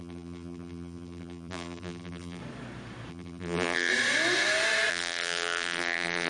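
Motorcycle engines in street traffic: a low steady idle hum, then about four seconds in a sport bike revs and accelerates past, suddenly much louder, its pitch sweeping up and wavering as it pulls away.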